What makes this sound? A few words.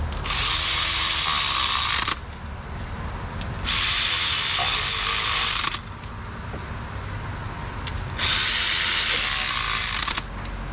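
ratchet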